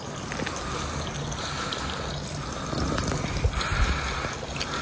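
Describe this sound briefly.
Water trickling steadily from a bronze dragon spout into a stone temple water basin (chozubachi).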